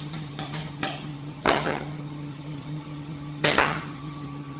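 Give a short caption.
Steady hum of commercial kitchen equipment.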